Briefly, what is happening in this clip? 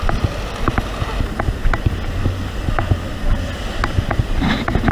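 Outdoor city ambience.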